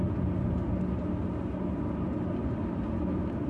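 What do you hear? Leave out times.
Steady mechanical drone of a running engine or machine, holding one pitch, with a few faint ticks.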